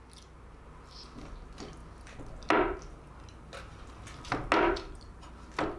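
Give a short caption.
A metal spatula and fork knocking and scraping against a tray of lasagna on a wooden cutting board while cutting and scooping portions, with about five sharp knocks and quieter scrapes between them.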